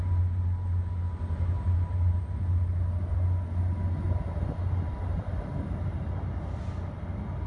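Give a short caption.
VIA Rail F40PH-2 diesel locomotive, its EMD V16 two-stroke engine rumbling deep as it pulls away and passes, with a whine that rises slowly in pitch as it works.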